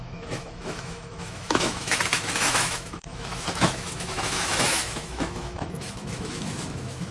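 Individually wrapped candies pouring out of a cardboard box onto a heap, a rustling, clattering rush of plastic wrappers that starts about one and a half seconds in and lasts a few seconds, followed by scattered smaller clicks and the cardboard box being torn open.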